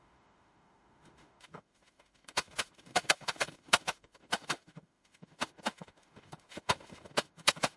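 Brad nailer firing into wood: about twenty sharp shots in quick runs, a few a second, starting about one and a half seconds in and stopping near the end.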